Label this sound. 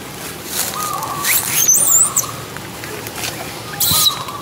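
monkey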